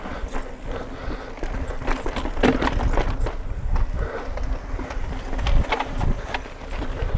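Mountain bike ridden over wooden bridge planks and rock, heard from a camera mounted on the bike: tyre rumble with frequent sharp knocks and rattles of the bike over the uneven surface, under a heavy low rumble of wind on the microphone.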